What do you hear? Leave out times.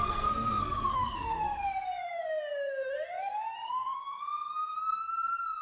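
Wailing siren.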